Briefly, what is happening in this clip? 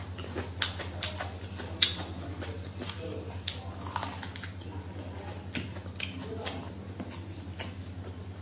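Close-miked eating sounds: chewing and wet mouth smacks with many small scattered clicks as rice and curry are eaten by hand, including bites of raw onion. A steady low hum runs underneath.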